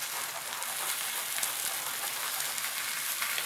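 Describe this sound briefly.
Sweet cream sauce at a hard, rolling boil in a frying pan, giving a steady bubbling sizzle with fine crackles, while a metal spoon stirs through it.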